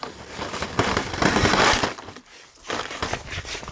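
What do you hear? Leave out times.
Plastic bottle filled with small pebbles rattling and scraping across a tiled floor as a dog chases and shoves it along.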